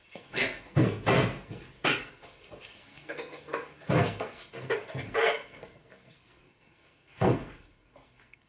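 Irregular knocks and thuds of dark laminated wooden bed-frame panels being handled and fitted during assembly, with a last loud knock about seven and a half seconds in.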